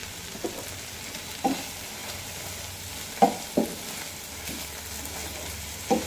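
Wooden spatula stirring thick spinach paste in a nonstick frying pan over a steady faint sizzle, with about five short scrapes and knocks of the spatula against the pan.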